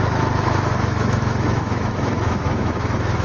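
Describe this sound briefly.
Club Car golf cart's swapped-in single-cylinder Honda GX engine, its governor bypassed, running steadily under load as the cart drives.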